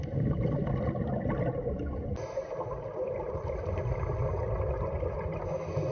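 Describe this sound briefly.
Underwater camera sound on a scuba dive: a steady, muffled low rumble and hum.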